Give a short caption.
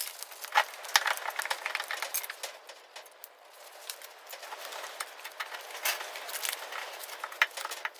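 Metal clinks, knocks and rattles of tools and steel parts as the front-axle steering swivel housing of a Ford TW25 tractor is worked loose and lifted off by hand.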